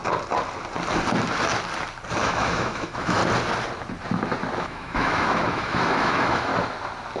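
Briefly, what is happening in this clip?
Bubble wrap and plastic packaging being handled and pulled apart, crinkling and rustling.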